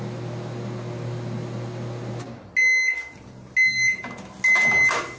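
Philco PMS24 microwave oven running with a steady low hum, now quiet since its shorted magnetron was replaced. The hum stops about two seconds in, and the oven then beeps about once a second.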